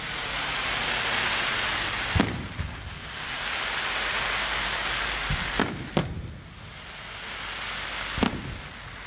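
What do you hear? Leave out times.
Fireworks display.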